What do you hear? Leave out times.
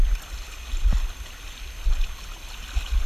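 River water sloshing and lapping close to the camera in irregular low thumps.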